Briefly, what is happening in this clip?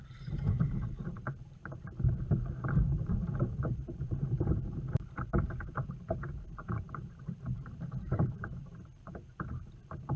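Muffled, irregular knocks and water slaps against a plastic sit-on-top kayak's hull, with the bumps of rod and reel handling, as the angler reels in a hooked kingfish.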